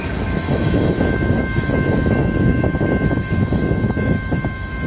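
Rear of a long freight train rolling past and away: a dense rumble of steel wheels on rail with scattered clacks. A few steady high tones run through it and cut off just as it ends.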